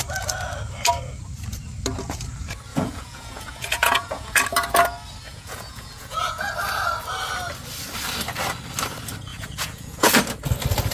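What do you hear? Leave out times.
Chickens clucking and a rooster crowing, with scattered knocks and clatter.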